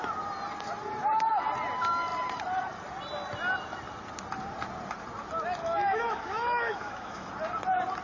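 Scattered shouts and calls from soccer players and spectators, overlapping. A few sharp knocks cut through, the loudest just under one and a half seconds in.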